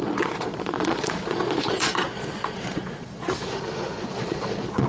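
Hands handling a modular snowmobile helmet: soft rustling of the fabric liner and light clicks against the plastic shell, with one sharper click about five seconds in.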